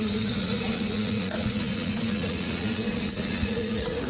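Electric ice-shaving machine's motor running with a steady hum, switched off about four seconds in.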